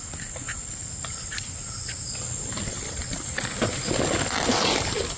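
A steady, high-pitched insect drone runs under light, scattered ticks. From about three and a half seconds in, dry leaf litter rustles and crackles, growing louder near the end.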